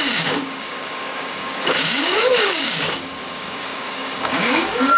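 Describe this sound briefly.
Epson LQ2070 dot matrix printer's carriage stepper motor jogging the print-head carriage along its rail in four short moves. Each move is a whine that rises in pitch as the motor speeds up and falls as it slows, over a hiss.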